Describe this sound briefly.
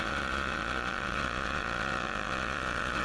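Paramotor engine running steadily at cruise throttle behind the pilot, with wind rushing past.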